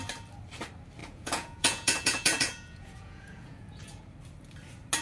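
Metal utensils clinking against stainless steel bowls: a few light clinks at the start, a quick cluster of sharper clinks with brief ringing about one and a half seconds in, and one more near the end.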